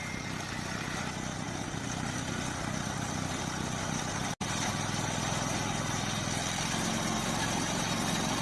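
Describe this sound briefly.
Small engine of a self-propelled reaper binder running steadily as the machine cuts and binds wheat.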